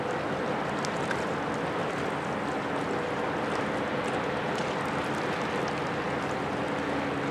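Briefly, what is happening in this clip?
A large 10,000-TEU container ship passing close at slow harbour speed.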